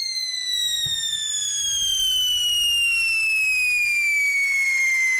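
Ground whistling firework burning on the ground: one loud, continuous shrill whistle that slowly falls in pitch.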